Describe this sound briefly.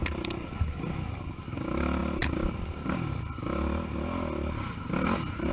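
Dirt bike engine revving up and down under constant throttle changes, heard from on the bike. Sharp knocks and clatter come through several times as the bike jolts over rough ground.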